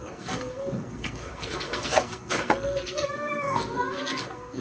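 An animal's call, about a second long, falling and then rising in pitch a little past the middle. A few short, faint knocks come before it.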